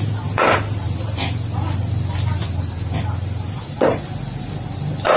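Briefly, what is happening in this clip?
Heavy cleaver chopping chicken offal on a thick round wooden chopping block.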